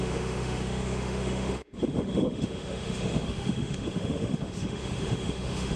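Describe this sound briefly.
A vehicle engine running at a steady drone while driving.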